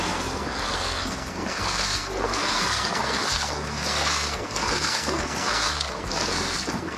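Water splashing in a steady rhythm as a person wades knee-deep through a shallow, fast river, dragging a kayak upstream against the current. The splashes come about one every two-thirds of a second over a steady rush of moving water.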